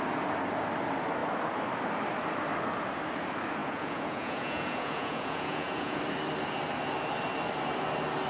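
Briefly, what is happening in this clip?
Steady, loud rumble of vehicle engines and traffic.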